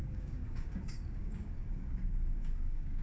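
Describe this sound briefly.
Scania L94UB single-decker bus on the move, heard from inside the saloon.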